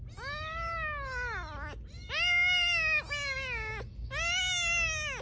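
A young kitten mewing: four drawn-out, arching mews, the first the longest and falling away at its end. The sound cuts off abruptly just before the end.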